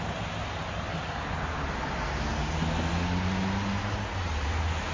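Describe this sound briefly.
City road traffic passing on a wet street.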